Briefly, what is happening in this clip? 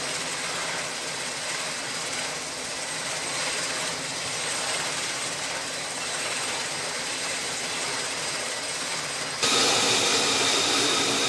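F-35C's single F135 turbofan jet engine running at low power as the jet taxis on a carrier flight deck.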